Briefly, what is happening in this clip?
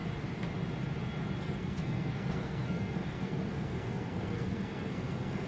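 Steady rush of the air-conditioning in a parked Boeing 777-200's cabin.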